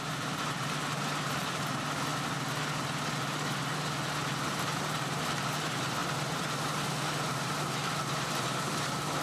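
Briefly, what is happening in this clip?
Claas Dominator 85 combine harvester running steadily while harvesting grain.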